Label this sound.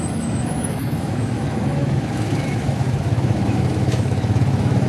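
traffic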